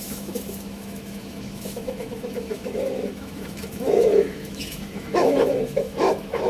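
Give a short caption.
Chickens clucking.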